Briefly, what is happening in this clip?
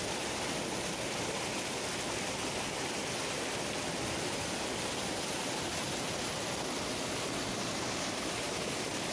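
Rushing mountain river: water tumbling over boulders through whitewater rapids, a steady, unbroken rush.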